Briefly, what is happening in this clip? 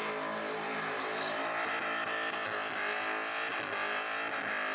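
Car engine held at high revs through a long burnout, its pitch wavering up and down as the throttle is worked, over the hiss and squeal of spinning rear tyres.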